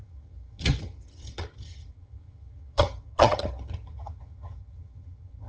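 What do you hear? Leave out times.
Handling knocks and clatter from a clear plastic storage-box lid and foam elbow pads.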